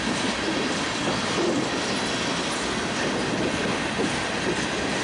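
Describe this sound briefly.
Freight train cars (boxcars, centerbeam flatcars, tank car and covered hoppers) rolling steadily past on the rails, with wheels clicking over the rail joints and a faint high wheel squeal.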